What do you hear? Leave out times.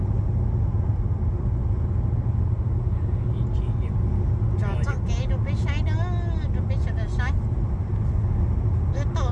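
Steady low road and engine rumble inside the cabin of a car moving at highway speed.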